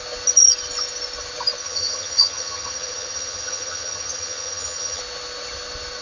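Abrasive pad rubbed along a metal pen-lathe mandrel, giving short high squeaks and scratches in the first few seconds and once more near the end, over a steady faint hum.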